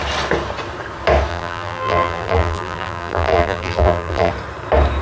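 Wooden spatula stirring curry in an aluminium pressure cooker: a string of light knocks and scrapes against the pot, roughly one or two a second at uneven spacing.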